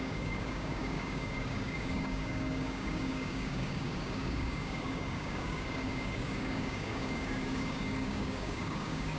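Water flowing and churning along a log flume channel as a MACK Rides log boat floats through it, a steady rushing rumble with an even hum underneath.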